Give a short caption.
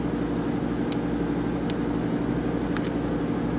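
Steady electrical hum and fan whir of a powered-on Unit Instruments DX-5 mass flow control power supply, with a few faint clicks.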